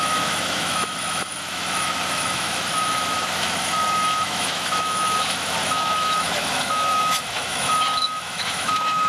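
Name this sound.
backup alarm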